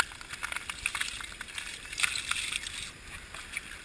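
Mussel shells crunching and clicking faintly underfoot, in scattered short cracks over a low steady rumble.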